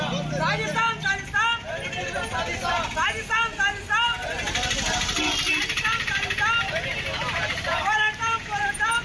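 A crowd of protesters shouting slogans together in repeated calls, with a noisier, more ragged stretch of shouting in the middle.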